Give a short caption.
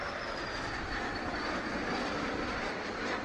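F-16 fighter's single turbofan engine running on the landing approach with gear down.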